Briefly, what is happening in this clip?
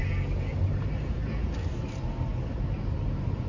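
Car cabin noise while driving: a steady low rumble of engine and tyres, with a few faint clicks.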